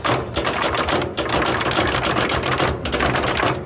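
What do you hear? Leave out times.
Street percussion group playing large bass drums and snare drums together.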